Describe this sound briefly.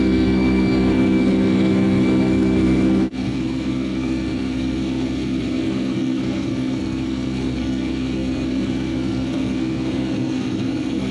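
Boeing 757-200 jet engine heard from inside the cabin over the wing during the climb after takeoff: a steady drone with humming tones, which shifts abruptly in level and tone a few times.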